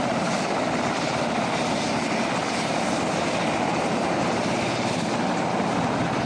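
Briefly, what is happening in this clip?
Turbine helicopter running on the ground with its main rotor turning: a loud, steady rotor and engine noise with a thin high-pitched turbine whine above it.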